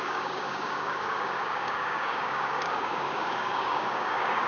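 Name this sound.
jet aircraft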